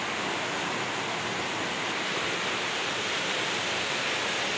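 Fast river rushing over rocks and rapids: a steady wash of water noise.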